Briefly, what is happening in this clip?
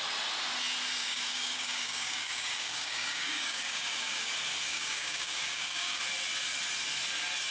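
Circular saw ripping a sheet of plywood.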